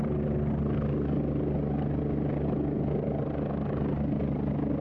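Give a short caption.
Airbus (Eurocopter) UH-72A Lakota helicopter hovering low, its twin turboshaft engines and rotors running at a steady, even level with no change in pitch or loudness.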